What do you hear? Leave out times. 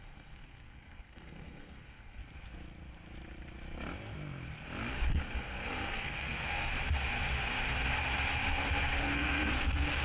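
Motocross bike engine heard from the rider's helmet camera, revving up and down in several surges as the rider accelerates and backs off around the dirt track, over a constant rush of noise. Sharp knocks.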